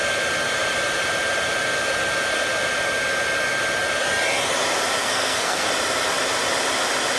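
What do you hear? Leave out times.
Steady rushing noise of blowing air, even in level throughout, with a faint steady hum and thin whistling tones.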